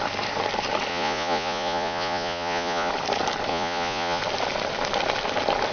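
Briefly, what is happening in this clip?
Liquid boiling and sizzling in a hot cast-iron Dutch oven while raw spareribs are laid into it: a steady crackling sizzle.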